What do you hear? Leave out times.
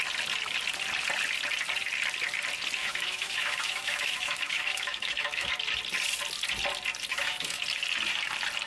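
Hot oil sizzling and crackling steadily around pieces of swimming crab dusted in potato starch as they deep-fry for karaage.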